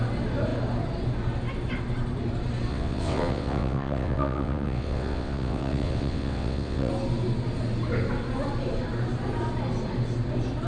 Ruifang Station, New Taipei City, Taiwan - in the train station platform
in the train station platform, Station Message Broadcast, Construction noise, Child